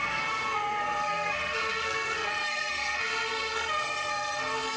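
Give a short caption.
Several two-tone sirens of German emergency vehicles (Martinshorn) sound together at different pitches as a convoy of ambulances and trucks drives past.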